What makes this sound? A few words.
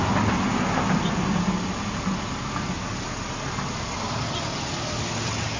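car engine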